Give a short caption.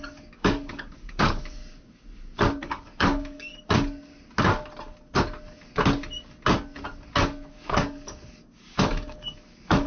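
Forearms and hands striking the padded arms and post of a four-armed Wing Chun training dummy.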